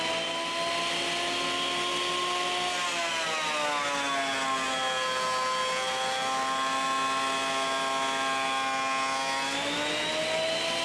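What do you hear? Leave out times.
Thickness planer running and planing short sipo mahogany boards.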